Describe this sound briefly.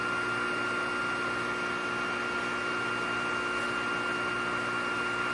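Hot air rework station blowing hot air onto surface-mount components: a steady rush of air with a constant high whine.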